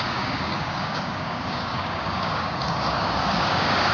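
Steady outdoor rushing noise that grows slowly louder, with a few faint ticks.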